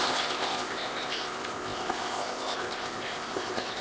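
Sloppy joe pasta with melting cheese simmering in a skillet while a wooden spatula stirs through it, a steady low bubbling noise.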